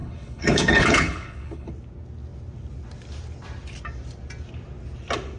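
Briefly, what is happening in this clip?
Front brake rotor turned by hand on the hub, its bent dust shield scraping against it.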